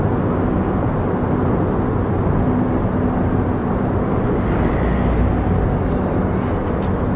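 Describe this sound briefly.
Street traffic: car engines and tyres passing over a steady low hum.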